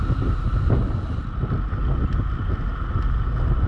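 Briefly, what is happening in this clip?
Wind buffeting the microphone of a rider going fast downhill, a loud, steady rumble, with a steady high hum underneath.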